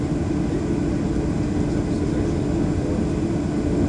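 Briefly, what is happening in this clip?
Steady cabin drone of a Boeing 737's jet engines idling on the ground, heard from inside the cabin.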